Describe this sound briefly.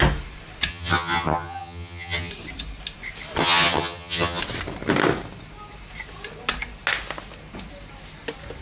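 Hard plastic aquarium sump pump parts being handled and taken apart: scattered clicks, knocks and light clatter of the pump housings.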